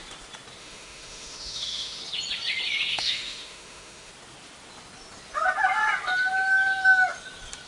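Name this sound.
birds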